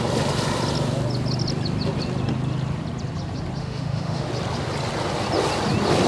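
Water splashing and churning as an Asian elephant moves in a canal, with a louder surge of splashing about five and a half seconds in as it heaves against the wall. A run of short high chirps sounds in the first half.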